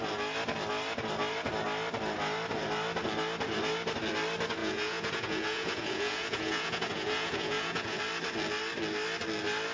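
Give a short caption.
Supercharged Holden Commodore ute held at high revs in a burnout, its spinning rear tyres screaming.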